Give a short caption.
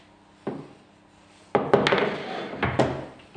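Wooden shop accessories handled on a band saw's HPL-topped table: a short sliding rub as a sled runs in the table groove, a single knock.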